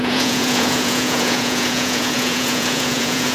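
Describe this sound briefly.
Heavy material-handling machinery running steadily over a conveyor of crushed stone: a loud, even rushing noise with a constant low hum.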